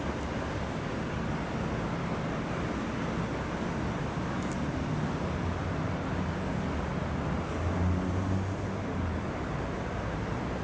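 Engine of a rail track maintenance vehicle running as the machine moves slowly along the track: a steady low rumble over constant hiss, swelling briefly about seven and a half seconds in.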